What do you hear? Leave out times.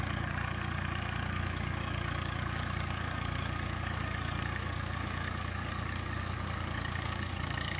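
Swaraj 855 tractor's three-cylinder diesel engine running steadily as it works a flooded, muddy paddy field.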